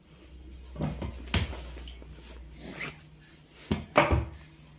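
Small hands knocking and bumping against a wooden cabinet while clothes are pulled out of it: a few scattered knocks, the loudest about four seconds in.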